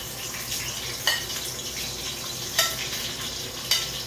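Chopped onion and greens sizzling as they are spooned into a hot aluminium pot on a gas stove, a steady hiss. A metal spoon clinks sharply four times, about a second apart.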